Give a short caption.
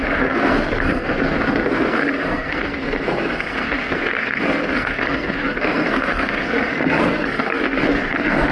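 Steady rolling noise of tyres on a loose gravel dirt road, mixed with wind rushing over the microphone while riding.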